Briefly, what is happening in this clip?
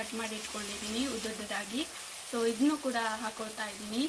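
Sliced onions frying in hot oil in a pan.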